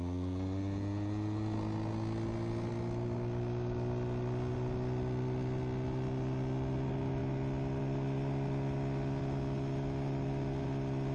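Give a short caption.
Small two-stroke engine of a spindle-driven Goped mini bike, run at full throttle on a top-speed run.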